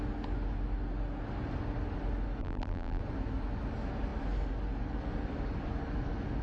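Steady rumble and hum of a catamaran ferry's engines running, with water churning and splashing at its stern. A couple of faint clicks stand out briefly.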